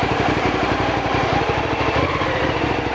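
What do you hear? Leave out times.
Hyosung sport motorcycle engine running at low speed, its pitch rising and falling a few times as the rider opens and eases the throttle, with a steady rush of wind and road noise.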